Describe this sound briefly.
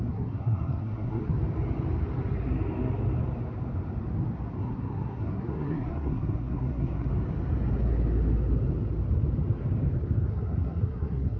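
Road traffic.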